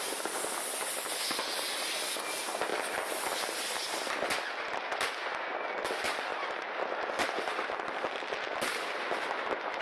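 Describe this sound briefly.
Dense, continuous crackling and banging of many consumer fireworks and firecrackers set off all across a town.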